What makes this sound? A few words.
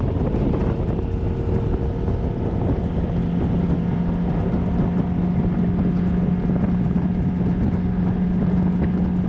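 outboard motor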